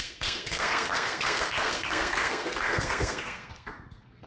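Audience applauding, a dense patter of many hands that dies away over the last second or so.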